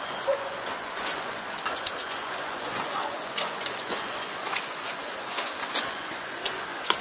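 German Shepherd chewing grapes, an irregular series of short wet clicks and smacks from its mouth.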